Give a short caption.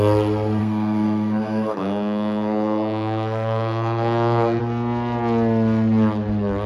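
DA-120 twin-cylinder two-stroke gas engine of a giant-scale RC aerobatic plane.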